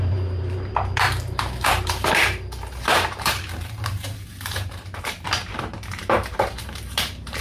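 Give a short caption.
Clear plastic blister packaging being handled and pried at, giving irregular sharp clicks, snaps and crackles.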